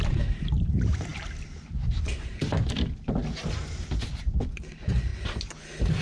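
Knocks and thumps on a small boat's fibreglass deck as a dogfish is lifted aboard and lands, the loudest about three seconds in, over a low uneven rumble.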